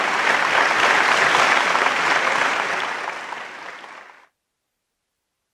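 Applause, rising at first and tapering off, then cutting off abruptly a little under four and a half seconds in.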